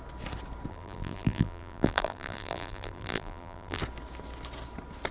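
Trading cards being handled on a tabletop: faint rustling with scattered light clicks and ticks, the sharpest about three seconds in.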